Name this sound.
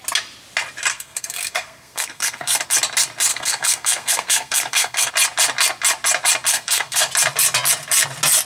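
ratchet wrench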